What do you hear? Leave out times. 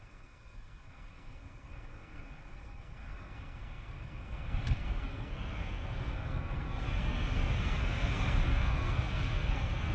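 Wind buffeting the microphone over the rumble of a downhill mountain bike on a dirt trail.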